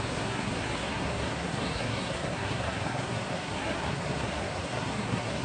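Kubota DC-105X combine harvester's diesel engine running steadily as the machine edges forward onto the ferry barge.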